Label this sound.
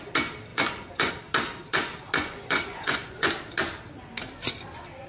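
hammer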